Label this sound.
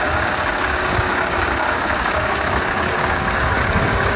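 truck engine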